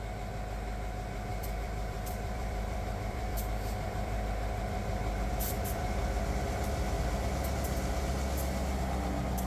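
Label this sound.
diesel locomotive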